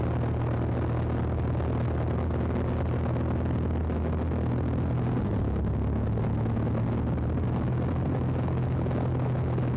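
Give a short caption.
Tow plane's piston engine, an L-19 Bird Dog's six-cylinder Continental, run up to takeoff power.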